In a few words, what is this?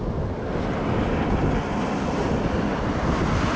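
ocean surf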